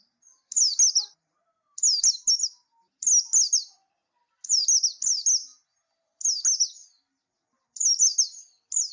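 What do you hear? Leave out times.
White-eye (pleci) singing non-stop.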